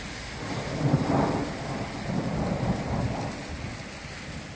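Thunder rumbling over steady rain. The rumble swells about a second in, rolls on in a second swell, then fades away.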